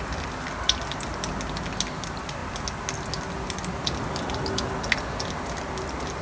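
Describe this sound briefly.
Water draining from the bottoms of two freshly watered terracotta plant pots, trickling and dripping faintly onto a wooden seat, heard as scattered small irregular ticks over a light hiss.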